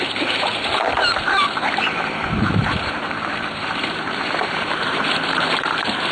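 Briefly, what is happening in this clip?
Six-week-old corgi puppies crying.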